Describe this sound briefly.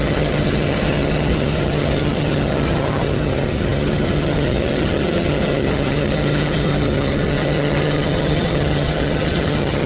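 Motorcycle engine running at a steady cruising speed, its note holding even, with wind rushing over the microphone.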